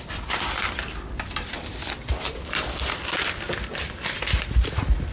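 Crinkling and rustling of something being handled, in many short irregular crackles, with a few dull low thumps about four and a half seconds in.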